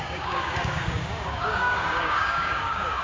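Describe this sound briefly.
Volleyballs bouncing and being hit in a busy gym hall, over many players and spectators chattering and calling out.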